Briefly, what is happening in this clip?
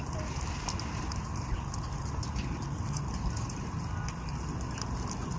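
Water pattering and dripping down a metal rain chain and off its decorative metal butterflies, with many small irregular ticks over a steady low rumble.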